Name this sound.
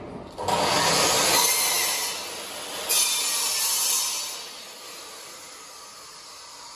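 laminate panels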